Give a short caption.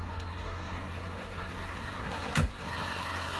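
Ford 7.3 L Power Stroke turbo-diesel V8 idling steadily.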